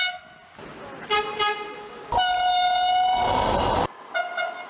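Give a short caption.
A run of French trains sounding their horns in turn: short blasts and a few longer held notes, each clip cut off abruptly by the next. Between the blasts comes the rushing noise of the trains passing.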